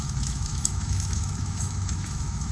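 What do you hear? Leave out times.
Footsteps of a person walking on an asphalt path, an irregular run of light taps and scuffs over a steady low rumble.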